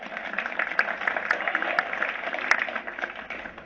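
Theatre audience applauding: a burst of many hands clapping that fades away near the end.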